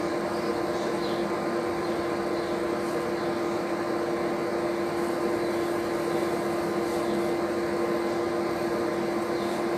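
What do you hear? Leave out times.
A steady hum with one strong constant tone and a few fainter ones over an even hiss, unchanging throughout: the running background noise of an electrical appliance or fan in a small room.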